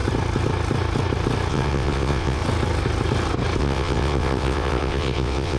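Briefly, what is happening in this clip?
Junior dragster's single-cylinder engine running steadily at low revs as the car rolls slowly and slows down, heard from an onboard camera.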